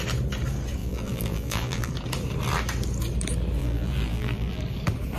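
Handling noise of a phone held close against a hand: fingers rubbing and scraping near the microphone, with scattered small clicks and one sharp tap about five seconds in, over a steady low rumble.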